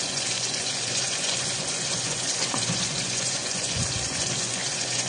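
Chicken pieces sizzling and simmering in a spiced sauce in a pot on a gas stove, giving a steady hiss, with a few faint knocks of a wooden spoon stirring the pot.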